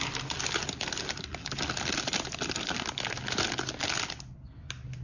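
Thin clear plastic packaging crinkling and rustling as it is handled, for about four and a half seconds, followed by two short clicks.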